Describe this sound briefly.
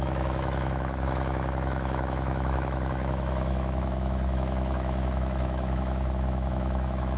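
M35A2 deuce-and-a-half's multifuel diesel engine running steadily as the truck pushes through deep flood water, with the rush and splash of its bow wave.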